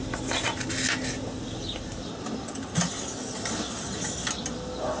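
Engine oil dipstick being pulled out of its tube to check the level after an oil refill: a few light metallic clicks and scrapes in the first second, then a soft knock about three seconds in.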